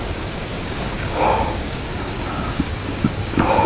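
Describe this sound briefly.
Steady high-pitched insect trill, as of crickets at dusk.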